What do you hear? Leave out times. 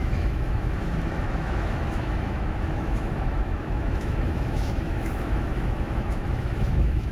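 Car driving on the road: a steady, low rumble of tyre and engine noise.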